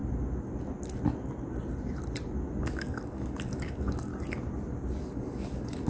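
A person biting and chewing something hard and crunchy, with sharp crunches scattered irregularly over a steady low hum.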